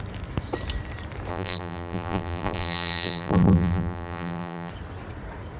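Footsteps and handling noise from a handheld camera, with one sharp knock about three and a half seconds in and a few faint high chirps.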